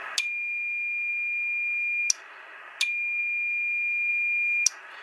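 A steady high-pitched tone, keyed on twice for about two seconds each, with a click at each start and hiss in the short gap between. It is the beat note of a homebrew 3.58 MHz transmitter's carrier, keyed into a dummy load and picked up on a radio receiver.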